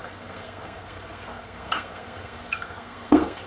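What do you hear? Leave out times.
Close mouth sounds of eating mangosteen: small clicks.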